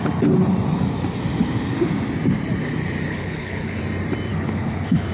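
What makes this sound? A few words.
traffic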